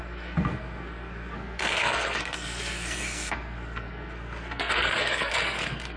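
Cooking-oil spray hissing onto a nonstick baking sheet for about a second and a half, then a plastic flatbread package crinkling as the flatbreads are pulled out. A soft knock comes a little after the start.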